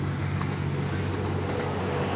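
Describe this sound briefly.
JR West 87 series Twilight Express Mizukaze sleeper train passing: a steady low hum from its diesel generator engines mixed with wheel-on-rail noise.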